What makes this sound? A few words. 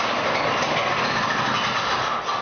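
snowmobile engine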